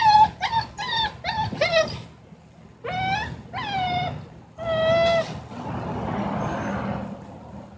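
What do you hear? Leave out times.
Puppy whining from inside a mesh pet stroller.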